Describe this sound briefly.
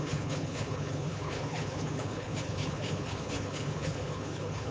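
Steady low hum of a kitchen cooker-hood fan, with faint, irregular scraping of a metal utensil against the pan.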